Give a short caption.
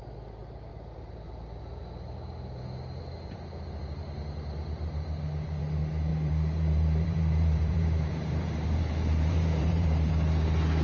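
NE 81 diesel railcar passing close by on departure.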